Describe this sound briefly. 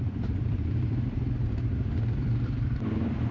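ATV (quad bike) engine running under way, heard from the rider's seat: a steady low drone with small shifts in pitch.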